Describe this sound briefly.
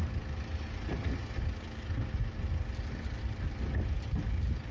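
Rear-loading garbage truck idling with a steady low engine rumble and faint hum. Occasional short knocks and rattles come from wheelie bins being wheeled up to it.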